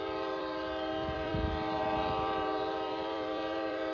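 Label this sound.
train horn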